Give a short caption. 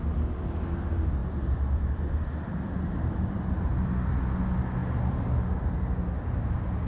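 Street traffic with a motor vehicle's engine running close by: a low steady engine hum over road noise.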